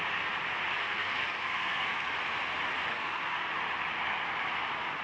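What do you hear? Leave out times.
Steady road and engine noise of a moving vehicle, heard from on board.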